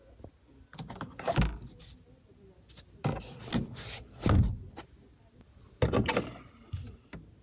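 A run of short plastic knocks and clicks from a 2020 Honda Accord's interior trim being handled: the sun visor swung down and its vanity-mirror cover worked, then the overhead sunglasses holder. There are about five separate clusters, and the sharpest knock comes a little past halfway.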